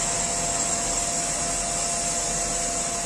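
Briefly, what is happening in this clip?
XCMG QY25K5A truck crane running steadily while its boom is raised and telescoped out: a constant mechanical hum with a few held tones.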